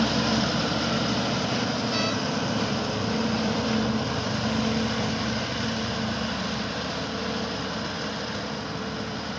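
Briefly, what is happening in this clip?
Ashok Leyland 2820 container truck's diesel engine running as the truck moves slowly past at close range.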